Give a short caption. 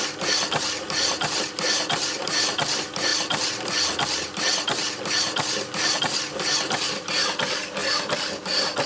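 An old power hacksaw, thought to date from the 1920s, sawing through a metal rod.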